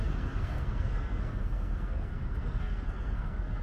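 Steady low outdoor rumble with no distinct events, heaviest in the deep bass.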